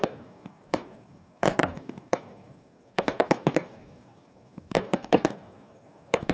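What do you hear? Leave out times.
Fireworks display.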